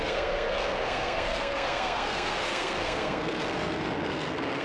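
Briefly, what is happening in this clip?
Jet noise of an Avro Vulcan bomber's four Bristol Olympus turbojets as it flies past.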